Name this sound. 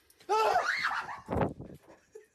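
scream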